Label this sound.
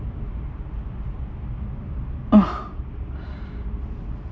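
human sigh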